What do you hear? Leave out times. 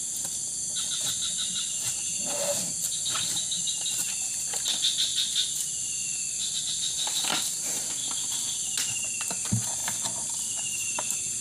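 Steady chorus of insects with a repeated pulsing call that ends in a short falling note. Now and then there are sharp knocks and clicks as cattle drink from a plastic bucket.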